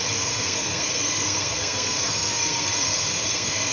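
Steady turbine whine over a low rumble from a parked ATR turboprop airliner's engine running.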